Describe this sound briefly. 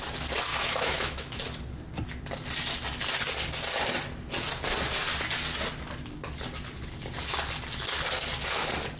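Cellophane wrappers of Panini Prizm Cello basketball card packs being torn open and crinkled by hand.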